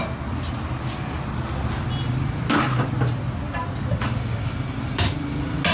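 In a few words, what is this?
chopping block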